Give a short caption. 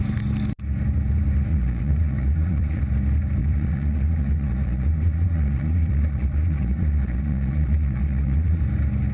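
Aluminium boat running at speed on open water under its 250 hp Evinrude outboard.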